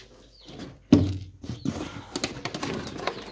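Newly hatched chicks peeping faintly, with one loud thump about a second in and lighter knocks after it as the box and trays are handled.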